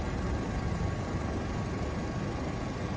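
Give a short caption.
Steady aircraft engine drone heard from inside the aircraft carrying the camera, an even rushing noise with several constant whining tones that hold unchanged throughout.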